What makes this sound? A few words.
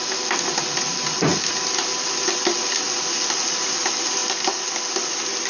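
frying bacon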